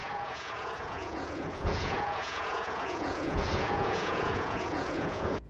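A loud, steady roaring rush of noise, like a rocket motor in flight, with a few dull thumps about every two seconds. It cuts off suddenly shortly before the end.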